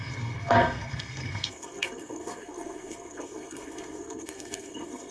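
Wooden spatula stirring and scraping a thick cheese sauce in a pan, with soft scratching and small clicks. One sharp knock about half a second in is the loudest sound.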